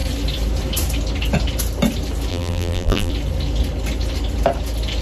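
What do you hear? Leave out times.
Table sounds of a meal: forks clinking and scraping on a plate.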